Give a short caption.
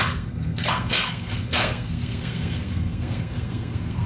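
A steady low hum.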